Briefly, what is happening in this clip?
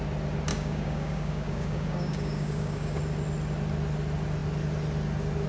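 Honda Spacy scooter's single-cylinder four-stroke engine running steadily, a constant even hum with a few light clicks over it.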